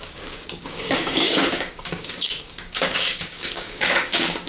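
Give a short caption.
Close-miked mouth sounds of candy being eaten: wet smacking, sucking and chewing, with many sharp sticky clicks coming in clusters separated by short pauses.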